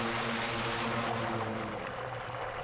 Unnamed Road, Czechia - waterstream winter
Sedimentation lakes of Počerady Power plant.